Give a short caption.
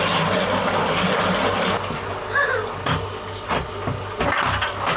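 Foamy wort being stirred briskly with a paddle in a plastic fermenting bucket, a steady sloshing and frothing.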